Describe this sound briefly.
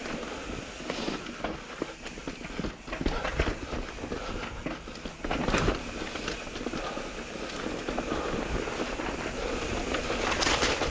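Mountain e-bike riding over a rough trail: a continuous rumble of tyres and rattling bike.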